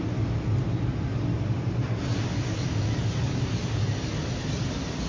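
Steady low rumble of a moving vehicle heard from inside the cabin, with a couple of sharp clicks near the end.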